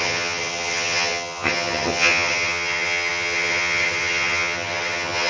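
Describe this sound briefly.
Philips PowerPro Compact FC9352 1900-watt bagless canister vacuum cleaner running steadily at its minimum power setting while its small nozzle is worked over sofa upholstery. The suction sound dips briefly several times as the nozzle presses onto the fabric.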